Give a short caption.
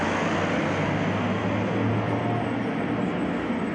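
Road traffic on a busy street: a steady rush of passing cars.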